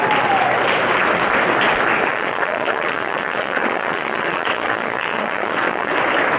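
Audience applauding, with many hands clapping at once in a dense, steady patter.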